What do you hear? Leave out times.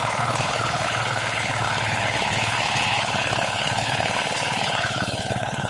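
Power tiller's single-cylinder engine running steadily under load as its rotary tines till the soil, a fast, even knocking beat.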